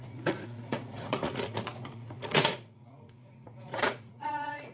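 Hard plastic toys and a plastic toy pet carrier being handled: a series of sharp clicks and knocks, the loudest about two and a half seconds in. Near the end a child's voice sounds briefly.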